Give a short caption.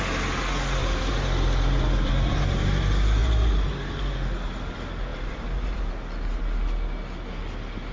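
Street ambience with a large vehicle passing close by.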